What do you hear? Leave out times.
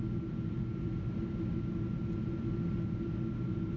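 Cabin noise of a Boeing 777-200ER in the climb after takeoff: the steady drone of its Rolls-Royce Trent engines and the rush of air, heard from a seat over the wing. A deep, even rumble with one thin steady hum above it.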